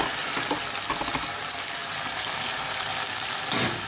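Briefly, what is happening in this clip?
Pumpkin, carrot and onion pieces frying in a stainless steel pot: a steady sizzle.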